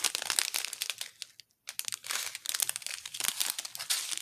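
Small clear plastic bags of square diamond-painting drills crinkling as they are handled and shuffled between the hands, a dense crackle with a brief pause about one and a half seconds in.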